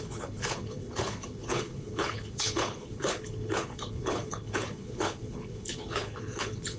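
Close-up mouth sounds of chewing a mouthful of crunchy green papaya salad, with irregular crisp crunches about two a second.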